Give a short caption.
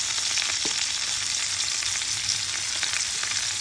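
Halved cherry tomatoes frying in hot olive oil in a frying pan, a steady sizzle.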